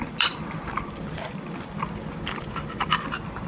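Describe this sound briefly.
A person chewing a mouthful of curry, with scattered sharp clicks.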